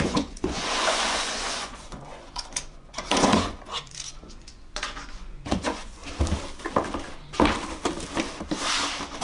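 Packing tape on a cardboard box being slit and ripped open, then the cardboard flaps pulled back, with rasping tape-tearing strokes, cardboard scrapes and a few sharp knocks.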